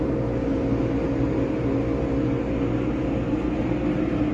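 Dust-extraction system's blower running with a loud, steady hum, drawing air and dust through the hood over a coffee dumping grate.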